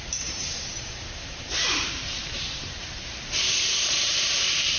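Diesel and air spurting from the fuel return hose into a plastic jug while the fuel system is primed after a filter change, purging air from the new filter. It hisses briefly about two seconds in, then louder and longer near the end.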